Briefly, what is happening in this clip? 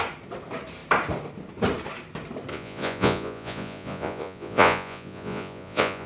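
Irregular knocks and clatter of wooden screen-printing frames being lifted and set down on printing tables during manual screen printing.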